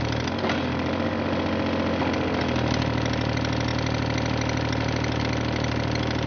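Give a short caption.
Kubota KX41-3V mini excavator's diesel engine running under hydraulic load while it digs, its note stepping up and down as the arm and bucket move. A few sharp knocks are heard from the bucket and boom at work.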